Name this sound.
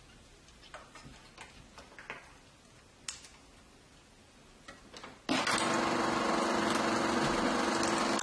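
film projector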